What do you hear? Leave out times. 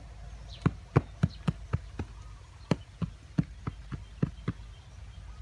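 Outdoor ambience with a steady low rumble and a few short bird chirps.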